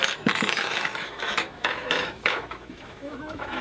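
Several metal tuning forks being set down on a tabletop: a run of quick, overlapping clinks and clatters that thins out about two and a half seconds in.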